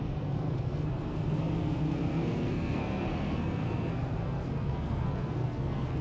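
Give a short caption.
City street traffic: cars, taxis and a truck drive past with a steady low engine rumble.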